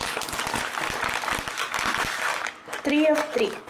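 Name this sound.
candy wrapper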